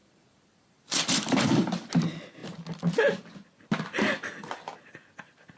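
A cat rustling and crinkling through gift wrapping, in three noisy bursts starting about a second in.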